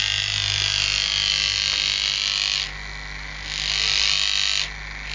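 Neodymium magnets in a small PVC conduit tube buzzing against a running washing-machine drain pump motor, rattling in its alternating magnetic field, over the pump's steady low hum. The buzz cuts out briefly twice, about two and a half and four and a half seconds in. The buzz is the sign that the pump's coil is powered and working.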